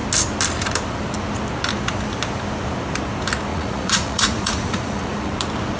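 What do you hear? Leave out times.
Wing nuts being screwed by hand onto the studs of a rotary tumbler canister's metal lid: scattered light metallic clicks.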